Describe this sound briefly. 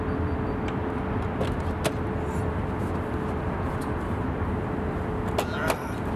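A vehicle engine running steadily, with a constant hum and tone.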